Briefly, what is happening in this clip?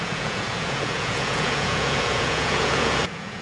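Mercedes-Benz Unimog U 5023's diesel engine running steadily at low revs as the truck crawls off-road.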